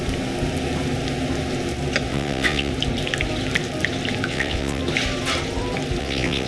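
Ayu spring rolls shallow-frying in sunflower oil in a frying pan: a steady sizzle with many scattered pops and crackles.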